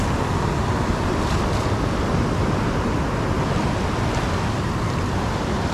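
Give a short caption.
Ocean surf washing up the beach and breaking, a steady rush of water, with wind on the microphone.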